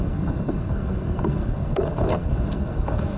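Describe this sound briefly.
Steady low rumble of wind and water around a small canoe on open water.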